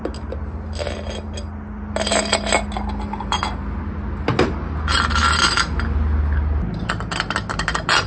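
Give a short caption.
Irregular metal clinks, clicks and scrapes as a stainless steel ball body and its steel threaded rod are handled, pulled apart and fitted back together.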